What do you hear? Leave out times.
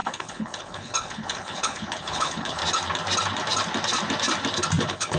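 Old diesel water-pump engine being hand-cranked, turning over with a fast, dense clatter but not catching: an old engine that refuses to start.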